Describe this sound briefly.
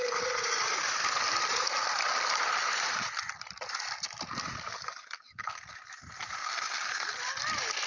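Plastic toy tractors pushed by hand over gritty, sandy concrete: a loud, rough rolling and scraping of the wheels, in long stretches with short pauses.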